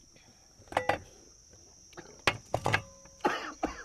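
Metal spoons knocking and scraping against stainless-steel bowls, two of the knocks leaving a short metallic ring, followed by a cough near the end.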